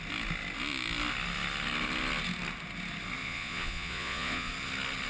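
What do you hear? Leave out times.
Dirt bike engine revving up and falling back again and again as it is ridden hard around a motocross track, heard from a helmet camera with wind rushing over the microphone.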